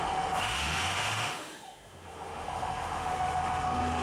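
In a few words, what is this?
diesel engine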